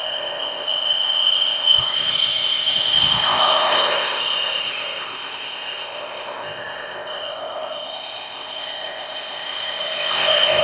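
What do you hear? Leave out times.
Detrum 70 mm electric ducted fan on a foam bat-wing RC jet, a steady high whine passing overhead again and again.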